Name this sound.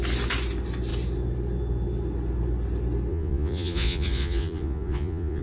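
rustling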